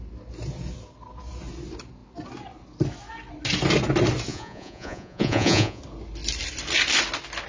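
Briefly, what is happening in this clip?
Wooden pattern-drafting rulers being picked up and set down on kraft paper on a table, giving a few sharp knocks spread through.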